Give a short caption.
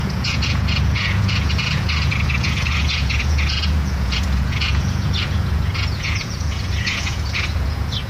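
A flock of small birds chirping: many short, quick calls overlapping, with a steady low rumble underneath.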